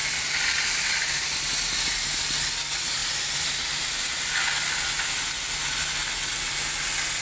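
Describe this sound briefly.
Fire sprinkler head on a short riser pipe discharging, a steady loud hiss of water spray under system pressure after its heat element was set off with a torch.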